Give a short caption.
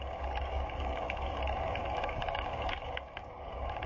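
Continuous ride noise from moving along an asphalt path: a low wind rumble on the microphone and a steady hum from wheels on the pavement, with scattered light clicks and rattles.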